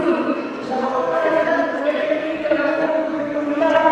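Only speech: a woman talking into a microphone.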